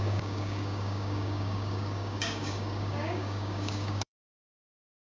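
Chocolate tempering machine running with a steady low hum, joined by faint clinks and distant murmuring. The hum steps down slightly under half a second in, and all sound cuts off abruptly about four seconds in.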